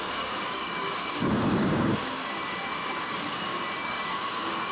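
Jet engine of a jet-powered drag-racing school bus running at a steady high level: a continuous rush with a high, steady turbine whine. A deeper rumble swells about one and a half seconds in and again at the end.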